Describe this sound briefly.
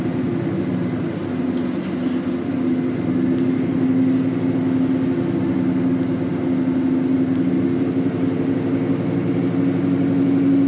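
Inside a 2019 Nova Bus LFS diesel-electric hybrid under way.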